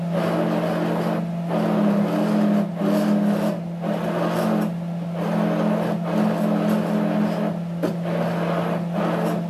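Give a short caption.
Immersion blender motor running steadily while puréeing thick rice and fish porridge in a pot.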